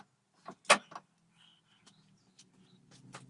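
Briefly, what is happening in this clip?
Scattered clicks, knocks and light metallic clinks as a rifle barrel and wooden gunstock are handled and fitted together in a bench vise.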